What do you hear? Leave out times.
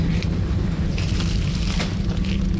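Steady low mechanical hum and rumble, with a few short crackles and rustles of something being handled.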